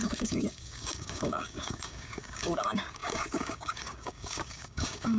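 Paper planner pages and stickers handled on a desk: rustling, with a few sharp clicks, and short low murmured vocal sounds in between.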